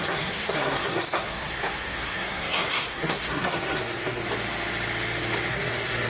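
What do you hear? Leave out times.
John Deere 110 tractor-loader-backhoe engine running steadily under hydraulic load as the backhoe bucket works among logs, with scattered wood crunching, cracking and scraping.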